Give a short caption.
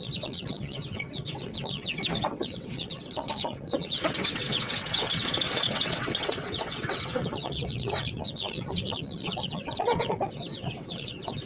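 Chickens clucking and pecking at raw fish scraps on concrete, with many short clicks of beaks striking the slab.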